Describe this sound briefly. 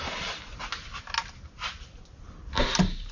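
Metal tool clicks and clanks as a socket and ratchet are fitted onto a car's cartridge oil-filter housing cap.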